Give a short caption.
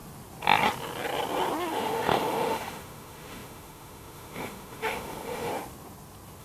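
Domestic pig grunting in short, irregular bursts, with quiet stretches between.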